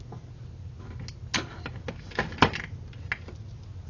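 A run of sharp clicks and taps as a small printed circuit board is handled and set down on a work mat, the loudest about two and a half seconds in, over a low steady hum.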